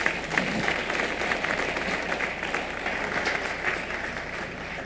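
Church congregation applauding: a dense patter of many hands clapping that slowly dies down.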